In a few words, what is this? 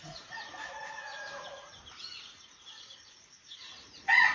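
rooster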